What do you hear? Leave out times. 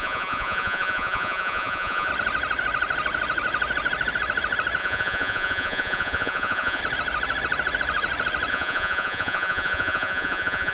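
Electric motor and gear drive of a 1/10 Axial SCX10 scale crawler whining while driving, picked up by a camera mounted on the truck.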